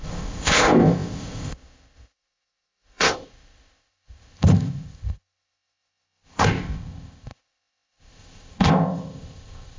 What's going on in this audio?
Sound effects > Human sounds and actions
messy stabber 1
Some supposedly great prompts confuse the program. • Audacity → View → Toolbars → Device Toolbar • select the Audio Host (Windows WASAPI) • choose the correct recording device (Loopback Option) For example, you might see: "Speakers (Realtek High Definition Audio) (loopback)" I increased the volume of each sample separately. I deleted the silent gaps. I increased the volume of the pre-attack and after-decay regions because important events happen there most of the times (not always). • phase difference: introduce 25 ms delay or lead to one channel
stab, homicide, stabber, flesh, massacre, penetration